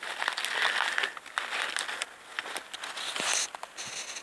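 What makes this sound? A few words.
footsteps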